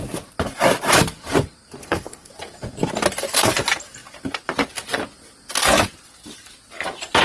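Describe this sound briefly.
Irregular knocks and clacks of bamboo being worked with hand tools, some strokes sharp and loud, with pauses between bursts.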